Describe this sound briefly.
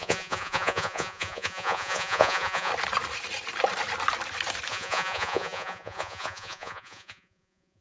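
Wire balloon whisk beating eggs and sugar in a bamboo bowl: fast, continuous scraping and ticking of the wires against the bowl and through the liquid.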